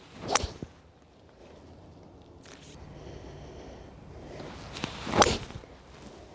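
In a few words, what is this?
golf club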